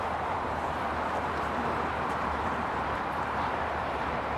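Jet engines of a four-engine Boeing 747 at takeoff power as it climbs out overhead: a steady, loud rushing noise with a low hum beneath it.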